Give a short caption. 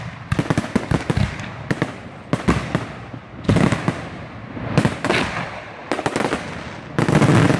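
Aerial fireworks display.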